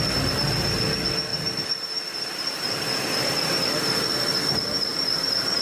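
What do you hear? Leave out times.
Okuma MILLAC 800VH 5-axis machining center powered up and running: a steady high-pitched whine over a mechanical hum.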